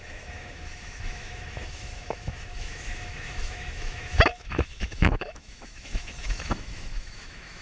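Wind buffeting the microphone of an action camera on a kitesurfing ride, over water rushing under the board. A faint steady whistle runs through the first half, and a few sharp knocks come around the middle, as the board hits chop.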